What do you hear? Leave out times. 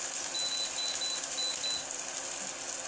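Food sizzling in a frying pan, a steady hiss, with a few light knocks and clicks of kitchen handling.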